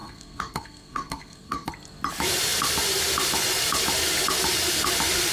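A clock ticking in an even tick-tock. About two seconds in, a single-lever mixer tap is turned on and water runs from it steadily, with the ticking going on beneath.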